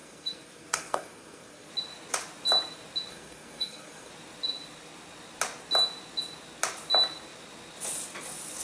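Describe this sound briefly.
Radio-control transmitter's keys being pressed to work through its settings menu: each press gives a click and a short high beep, in quick runs of several beeps with pauses between.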